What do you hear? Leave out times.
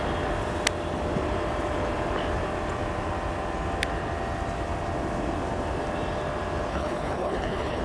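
Steady rumble of a long passenger express train's coaches rolling away on the track.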